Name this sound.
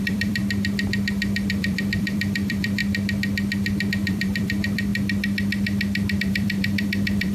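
watch movement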